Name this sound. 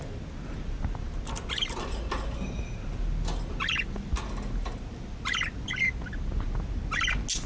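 budgerigar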